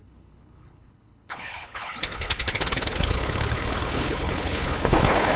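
Aerobatic biplane's propeller engine starting: it turns over with a quick run of firing strokes, catches, and settles into a steady run that gets louder near the end.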